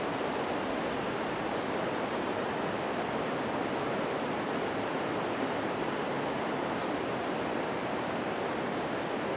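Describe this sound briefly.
Steady, even rushing noise that does not change.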